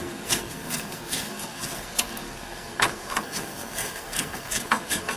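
Small irregular clicks and light scraping as a CPU cooler is handled and fitted over the processor on a motherboard: plastic and metal parts knocking and rubbing against each other and the board.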